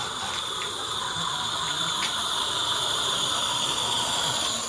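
Small live-steam garden-railway locomotive (16mm scale, 32mm gauge) hissing steadily as it runs past, with a few light clicks of wheels over rail joints in the first couple of seconds.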